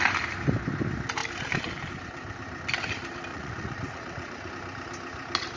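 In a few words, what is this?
dump truck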